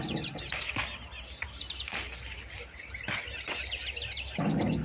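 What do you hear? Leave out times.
Several short bursts of rustling and brushing as leafy chili plant stems are pushed through and handled, with occasional faint bird chirps between them.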